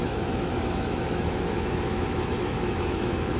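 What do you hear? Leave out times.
Heil QuietComfort 2.5-ton central-AC condenser running steadily: its three-blade fan whooshes with wind buffeting the microphone, over the steady hum of its Copeland reciprocating compressor.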